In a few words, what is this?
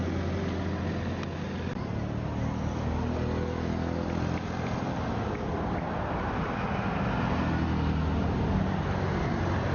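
traffic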